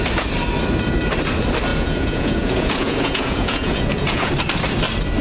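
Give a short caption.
Freight train cars, bulkhead flatcars and boxcars, rolling past close by with a steady rumble and the clatter of wheels over rail joints.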